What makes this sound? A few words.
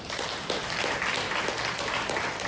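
applause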